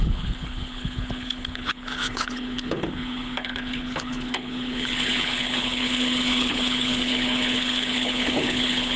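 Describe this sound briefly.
2005 Honda Accord EX engine idling steadily with a constant hum, heard under the open hood with a strong hiss of fan and engine noise.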